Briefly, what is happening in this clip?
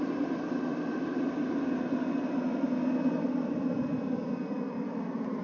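Turbine-powered model EC 135 helicopter (JetCat PHT3 turboshaft) in flight: a steady turbine whine with main-rotor and fenestron noise.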